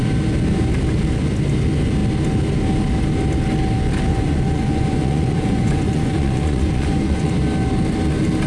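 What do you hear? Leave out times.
Inside the cabin of a Boeing 777-300ER on takeoff: its GE90-115B turbofan engines running at takeoff thrust, a loud steady noise with a steady whine over the rumble of the wheels on the runway.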